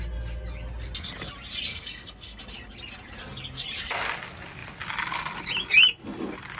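Cockatiels fluttering their wings, with a few short chirps about five and a half seconds in. A low hum cuts off about a second in.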